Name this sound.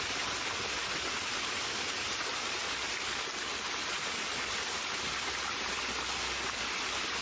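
water jets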